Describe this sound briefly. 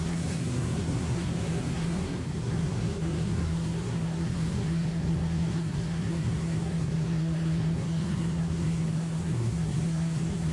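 Tow boat's engine running at a steady speed, a constant low drone with several steady tones, over the rush of the wake water.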